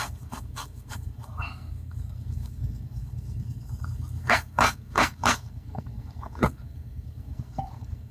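A round tin of dipping tobacco being packed: after a few light clicks, four sharp taps come about a third of a second apart, then one more a second later.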